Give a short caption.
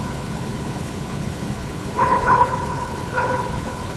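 Dogs barking in repeated bouts, a few barks in quick succession each time.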